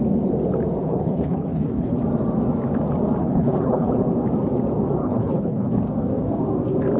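Distant jet aircraft noise from the Red Arrows' BAE Hawk T1 jets, heard as a steady, low, wavering rumble.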